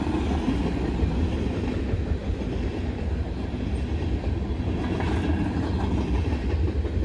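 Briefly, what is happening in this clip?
Mixed freight train rolling past: a loud, steady rumble of steel wheels on the rails, with faint repeated clicks.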